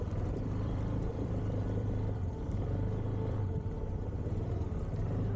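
Motorcycle engine running steadily at low speed, a continuous low hum with rapid firing pulses. Its pitch drops slightly near the end.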